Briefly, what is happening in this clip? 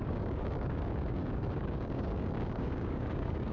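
An 850 cc two-stroke mountain snowmobile running steadily, under heavy wind buffeting on the microphone.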